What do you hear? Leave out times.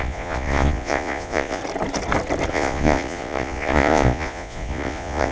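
Mountain bike riding down a rocky dirt trail: tyres crunching over loose rock and gravel, and the bike's chain and frame rattling in quick irregular clicks.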